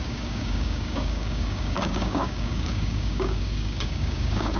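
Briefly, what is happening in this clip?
Plastic garbage bags full of litter rustling and crinkling as they are handled.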